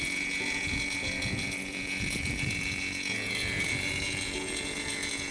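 A motor-driven machine running steadily, a hum with a high whine over it, with a few light handling knocks in the first half.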